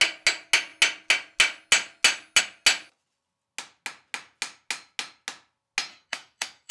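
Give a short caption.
Gas torch flame hissing as it heats steel.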